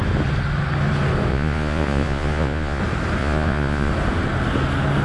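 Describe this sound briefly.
Wind noise on the microphone of a moving small motorcycle, with the steady hum of its engine underneath.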